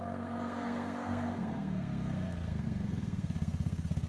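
A motorcycle engine slowing as it pulls up: its pitch drops about halfway through, then it settles into an even, rapid idle pulse.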